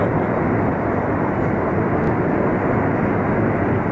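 Engines of a four-engine Antonov An-124 cargo jet, a steady loud rush of engine noise as it comes in low over the runway to land.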